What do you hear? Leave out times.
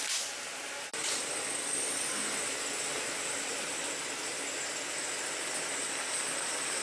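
A fallen tree being dragged along a dirt road by a line from a pickup truck, its branches scraping and cracking.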